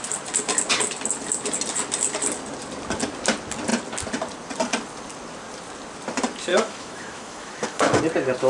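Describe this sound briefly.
Langoustines frying in hot oil in a metal pot over a charcoal grill, a steady sizzle, with clanks of the pot and utensils.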